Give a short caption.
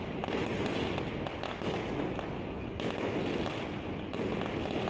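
Fireworks going off in rapid succession.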